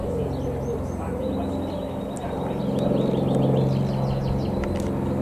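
Britten-Norman Islander's twin piston engines and propellers droning steadily as it flies low overhead, growing louder about two-thirds of the way in. A small bird chirps rapidly and repeatedly over the engine sound.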